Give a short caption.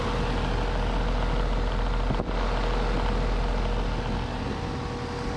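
Rheem heat pump outdoor unit running steadily.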